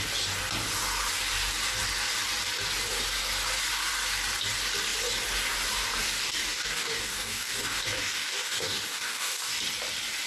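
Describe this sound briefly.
Mutton chops sizzling in hot oil and ginger-garlic paste in a granite-coated wok as they are stirred and turned with a spatula, with a steady sizzle and scattered scrapes and clacks of the spatula against the pan. The meat is being seared in the first frying (bhuna) stage, until it changes colour.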